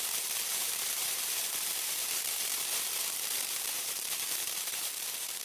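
FF-803 firework fountain burning, spraying sparks with a steady dense hiss and crackle. It begins to die down near the end.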